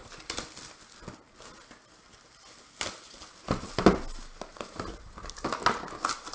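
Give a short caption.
Trading-card packaging being handled and opened: irregular crinkling and tearing of foil pack wrappers and box wrap.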